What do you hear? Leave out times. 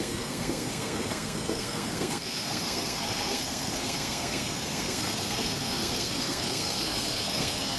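High-speed automatic flat-bed die cutting machine running at production speed: a steady, fast mechanical clatter with a hiss over it.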